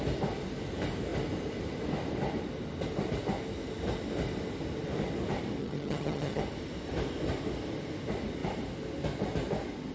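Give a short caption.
LNER Azuma (Hitachi multiple unit) train moving along the platform and away.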